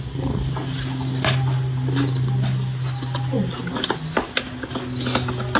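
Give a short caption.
Domestic cat close to the microphone.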